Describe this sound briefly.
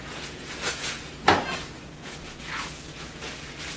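Paper towel rustling as hands and a knife blade are wiped.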